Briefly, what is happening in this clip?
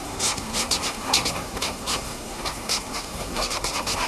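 Black felt-tip marker writing on paper: a run of short, irregular pen strokes with brief pauses between letters.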